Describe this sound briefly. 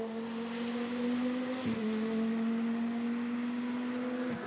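Race car engines running hard, among them the KTM X-Bow GT2's Audi 2.5-litre turbocharged five-cylinder. The loud note stays steady, dipping and climbing a little, with several short sharp cracks along the way.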